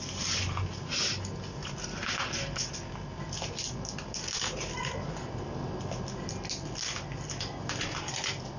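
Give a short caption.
Paper or plastic wrapper crinkling and tearing in gloved hands: a long irregular run of short rustles and rips.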